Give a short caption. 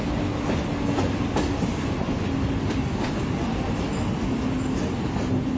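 Mumbai suburban local train running, heard from inside the carriage.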